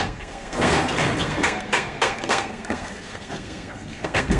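Plywood-factory work noise: irregular sharp knocks and clacks, several in quick succession in the middle and a louder cluster near the end, over a steady low hum.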